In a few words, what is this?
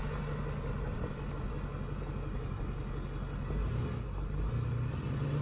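truck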